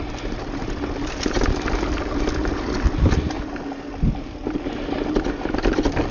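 Mountain bike rolling along a rough dirt singletrack: tyre noise and the bike rattling over bumps, with a steady hum underneath and two heavier jolts in the middle.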